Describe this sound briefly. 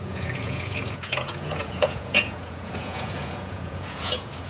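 Metal spoon clinking against an enamel mug while hot cocoa is stirred: a few separate light clinks.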